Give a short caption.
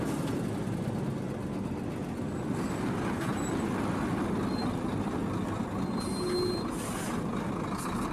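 Sinotruk Howo three-axle dump trucks, their heavy diesel engines running steadily as the trucks move slowly across a gravel yard.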